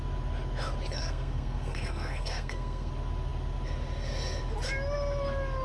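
House cat growling at a raccoon through a glass door: a few short breathy hisses, then, near the end, a long low yowl that slides slowly down in pitch.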